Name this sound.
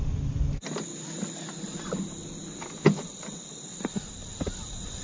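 ambience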